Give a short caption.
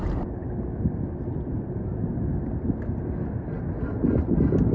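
Wind rumbling on the microphone over water lapping against a kayak's hull.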